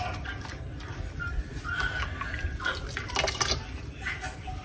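Soup being ladled from a pot into a bowl: faint splashing and dripping of broth, with a few light knocks of the ladle, the clearest about three and a half seconds in.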